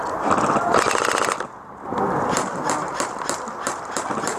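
Airsoft gun firing: a short, loud full-auto burst of rapid shots about a second in, then a string of single sharp cracks at about four a second in the second half.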